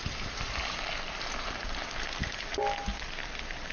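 Hot water poured from a steaming stainless steel pot onto instant noodles in a bowl, with the campfire's embers crackling. A single metallic clink rings out about two and a half seconds in.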